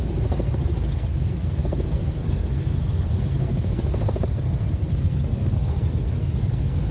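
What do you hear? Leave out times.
Helicopter in flight heard from on board: loud, steady engine and rotor noise.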